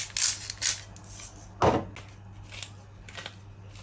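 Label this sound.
kitchen utensils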